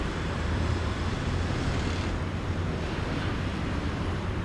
urban initiatives, urban design, landscape architecture, peculiar places